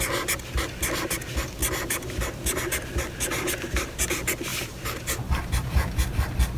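Sharpie permanent marker drawing on thin printer paper: faint, quick scratches of the felt tip in many short strokes as small shapes are drawn.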